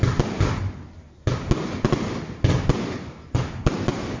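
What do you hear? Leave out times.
Aerial fireworks display.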